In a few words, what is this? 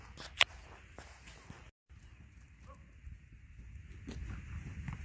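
horses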